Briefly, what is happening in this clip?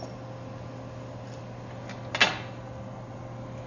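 Sonics ultrasonic welder's control unit giving a few short high beeps from its keypad as the weld time is set, over a steady low hum.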